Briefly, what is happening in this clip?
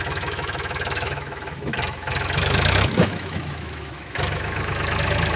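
Powertrac Euro 50 tractor's diesel engine working hard under load, its rear wheels stuck in deep mud with a loaded trailer behind; the engine note rises and falls as the driver tries to pull out.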